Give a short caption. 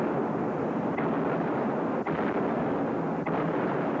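Heavy naval guns firing and shells bursting over a continuous rumble.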